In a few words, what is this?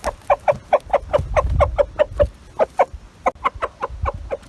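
rooster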